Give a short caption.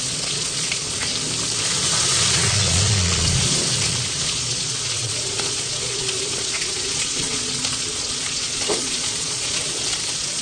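Four whole round scad (galunggong) frying in hot oil in a wok: a steady sizzle and crackle. Two low rumbles swell and fade.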